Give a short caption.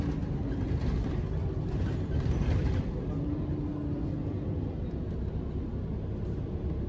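Ride on a 2000-series DC Circulator bus heard from on board.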